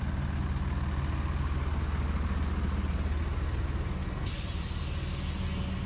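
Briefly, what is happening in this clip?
Freightliner M2 truck's diesel engine idling steadily.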